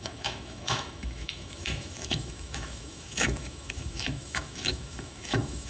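Fingers poking and pushing Noise Putty in its plastic tub: a string of short sticky pops and clicks, about two a second, the loudest one right at the start.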